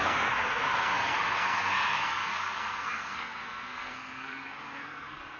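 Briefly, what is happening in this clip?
Road cars driven hard on a race track: engines revving up and down through corners, with tyres squealing and skidding as the cars slide. The sound changes abruptly a few times where separate clips are joined.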